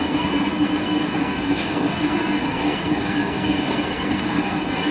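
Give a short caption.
Cherry-Burrell granulator running steadily as it grinds lumps of white material into powder: a loud, even machine whir with a few held tones.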